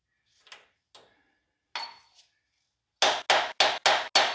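A hand sledge hammering a metal drift down onto the seized pistons of an engine with its head off, to free them. A few light metallic clinks come first, then a little past three seconds in a fast, even run of sharp strikes starts, about four a second.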